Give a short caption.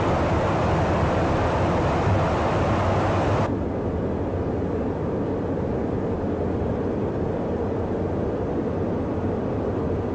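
Steady in-flight cabin noise aboard a KC-135 Stratotanker, an even rushing of engines and airflow.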